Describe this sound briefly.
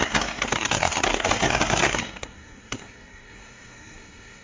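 Ground-fountain fireworks spraying sparks: a steady hiss broken by three loud spells of rapid crackling.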